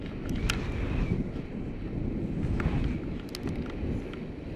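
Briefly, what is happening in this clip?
Wind from the paraglider's airspeed buffeting a camera microphone.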